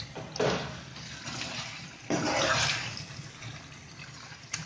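Wooden spatula stirring chicken in a thick, wet tomato masala in a non-stick pan: a sharp knock against the pan about half a second in, a longer wet scrape and squelch around two to three seconds, and a small tap near the end.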